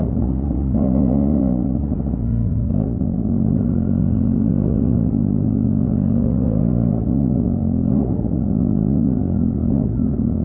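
Motorcycle engine running on the move, its pitch rising and falling as the throttle opens and closes, with a drop in pitch right at the start.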